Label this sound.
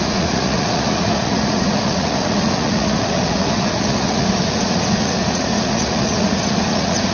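truck engine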